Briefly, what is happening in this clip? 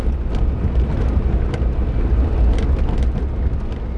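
Suzuki Jimny heard from inside the cabin while driving slowly over a rough gravel track: a steady low engine and tyre rumble with frequent knocks and rattles as it rides over stones and bumps.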